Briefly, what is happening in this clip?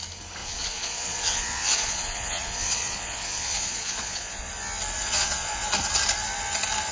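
Handheld electric lint remover (fabric shaver) buzzing faintly as it is run over a fleece garment.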